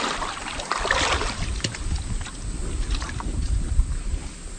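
River water sloshing and splashing, with brighter splashes at the start and again about a second in, over a steady low rumble.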